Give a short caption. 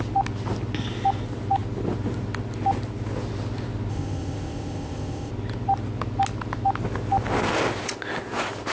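Phone keypad tones as a number is dialled: about ten short, faint beeps in two runs.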